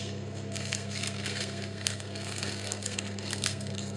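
A sheet of paper being crumpled up by hand, a continuous run of small crinkles and crackles over a steady low hum.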